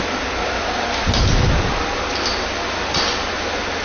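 Computer mouse button clicks, a few sharp ones about a second apart, over a low steady hum. The clicks come from selecting text and right-clicking to copy and paste it.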